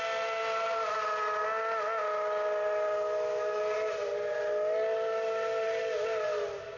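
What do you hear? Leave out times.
Chime steam whistle of Tweetsie Railroad No. 12, a 1917 Baldwin 4-6-0 steam locomotive, blowing one long blast.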